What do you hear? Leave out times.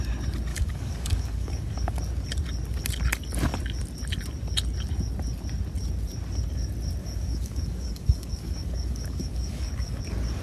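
Light rustles and clicks of hands picking food off a big leaf, with an insect's high, evenly pulsing chirp held steady under them.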